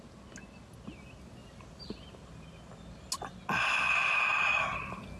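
A man drinking from a glass bottle of diet cola, with faint gulping, then a click about three seconds in as the bottle leaves his lips. A long, breathy, unvoiced 'aah' of refreshment follows, fading out after about a second and a half.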